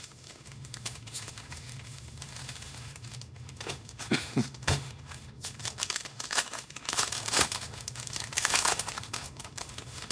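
Foil wrapper of a Panini Prizm basketball card pack being torn open and crinkled by hand: irregular crackling that gets louder about halfway through and again in the second half.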